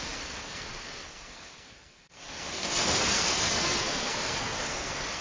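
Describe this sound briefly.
Sea waves washing in.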